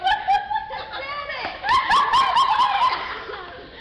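Laughter close to the microphone, in two bouts: a short one at the start and a longer one about two seconds in, each a quick run of 'ha' pulses.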